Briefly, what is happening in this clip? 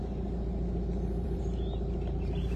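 Car engine running steadily, heard from inside the cabin.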